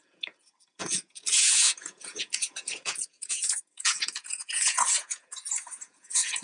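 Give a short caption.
Stiff black card album pages rustling and scraping as they are handled and slid onto the album's binding posts, in a series of short papery scrapes.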